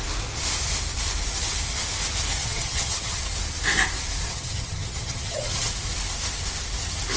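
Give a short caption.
A woman crying without words.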